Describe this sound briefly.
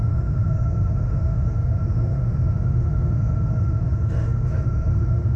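Steady cabin noise of a Boeing 777-236ER descending on approach, heard at a window seat over the wing: a loud low rumble of engines and airflow with a steady high whine.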